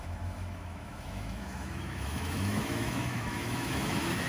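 Off-road rig's engine running under load while climbing a trail obstacle, growing louder from about two seconds in, with a rising hiss over the engine drone.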